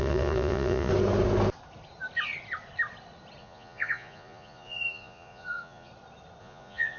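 A quad bike's engine running steadily, stopping abruptly about a second in. Then several birds chirp and call in short whistled notes, some sliding downward.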